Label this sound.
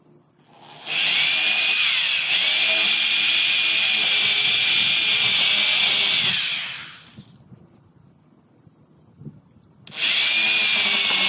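power drill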